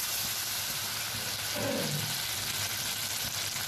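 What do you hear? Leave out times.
Chopped mushrooms frying in hot oil in a wok, with stirring.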